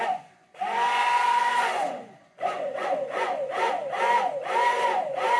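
Electric stick blender whirring in a glass jug, emulsifying the hot oil and water phases of a BTMS hair conditioner. It runs in bursts: a steady whine that sinks away after about a second, a short stop, then a whine whose pitch swings down and back up about twice a second.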